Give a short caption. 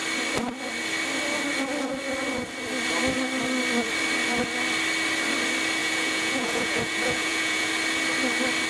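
Aggressive honeybees buzzing close around the microphone, a wavering drone.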